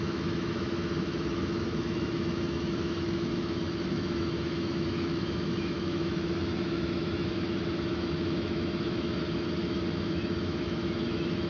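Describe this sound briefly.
Electric locomotive standing at the head of a passenger train, giving a steady, even hum on one constant pitch over a low rumble.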